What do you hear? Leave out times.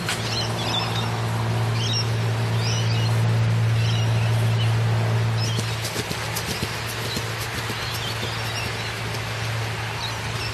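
Hoofbeats of a horse cantering on grass, growing fainter as it moves off.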